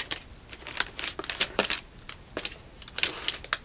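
Clear plastic wrapper crinkling as a cardboard tablet box is handled and lifted off a table: a run of irregular sharp crackles and taps.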